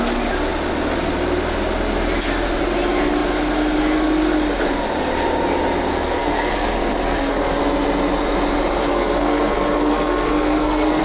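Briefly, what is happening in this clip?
A vehicle running, heard from inside: a steady low rumble under a motor whine that slowly rises and falls in pitch.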